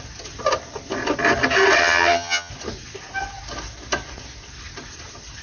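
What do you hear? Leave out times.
Metal-on-metal clicking and scraping from a T-handle wrench and fingers turning the adjuster nut on a Honda motorbike's rear drum-brake rod.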